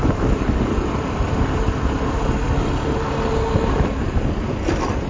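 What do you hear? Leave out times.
Motorcycle engine running steadily on the move along a bumpy dirt road.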